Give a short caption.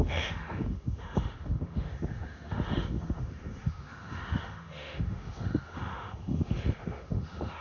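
A big herd of wildebeest grunting and lowing: many short, nasal calls overlapping one after another over a steady low rumble.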